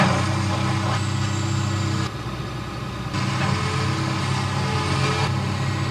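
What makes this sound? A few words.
excavator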